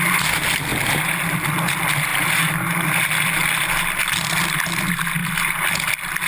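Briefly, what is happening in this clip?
Water rushing loudly and steadily past a GoPro in its waterproof housing mounted on the tail of a longboard surfboard riding through whitewater.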